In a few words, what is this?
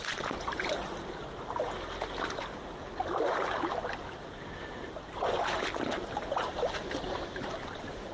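wading footsteps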